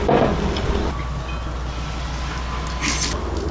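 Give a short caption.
Chopsticks clinking and scraping against ceramic bowls as stew is served onto rice and eaten.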